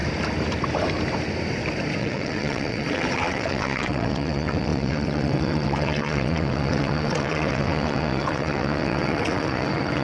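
Shallow muddy pond water sloshing with scattered light splashes as several people wade and grope by hand along a net for fish.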